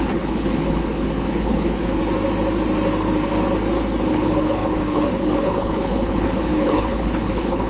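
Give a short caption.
JCB 3DX backhoe loader's diesel engine running steadily while the machine digs, a constant even drone throughout.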